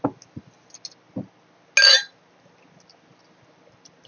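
Glass beer bottle and drinking glass being handled on a wooden table: a few knocks, then a loud clink with a brief ring about two seconds in, followed by faint fizzing ticks as the beer starts to pour into the tilted glass.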